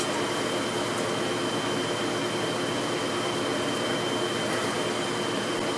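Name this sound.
room tone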